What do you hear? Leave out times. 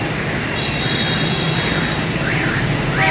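Steady city street traffic din.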